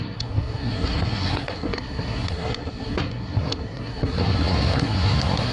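Fireworks shells bursting overhead: a string of sharp pops and crackles, loudest just after the start and about three seconds in. Under them runs a steady low rumble of wind on the microphone.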